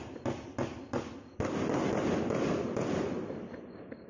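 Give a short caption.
A 152-shot compound fireworks cake with 30 and 25 mm tubes, in a straight-and-fan pattern, firing in rapid runs.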